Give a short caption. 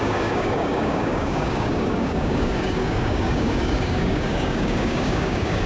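Steel wheels of a freight train's intermodal well cars rolling past on the rails, a steady loud rumble and rattle with no let-up.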